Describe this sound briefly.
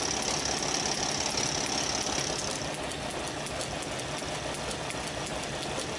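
Metal lathe running with a 5 mm end mill in the chuck, milling a piece of brass held in the tool post.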